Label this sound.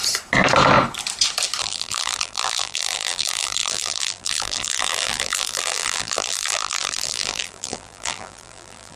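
card pack wrapper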